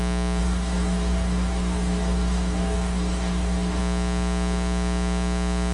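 Steady electrical mains hum and buzz, a low drone with many fixed overtones that does not change.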